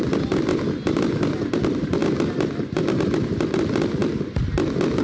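Aerial fireworks going off in rapid succession: many sharp bangs and cracks a second, one running into the next over a continuous low rumble.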